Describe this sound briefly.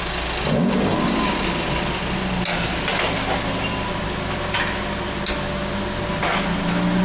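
Lamborghini Sián FKP 37's V12 idling just after start-up.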